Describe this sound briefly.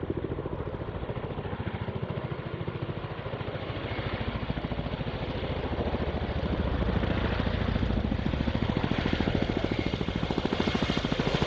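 Chinook tandem-rotor helicopter flying low past.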